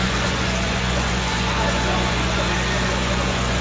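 Aquarium air pump humming steadily, with an even hiss over the low hum.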